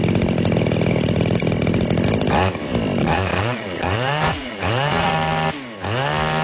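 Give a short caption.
A STIHL FS3001 brush cutter's small two-stroke engine idles steadily.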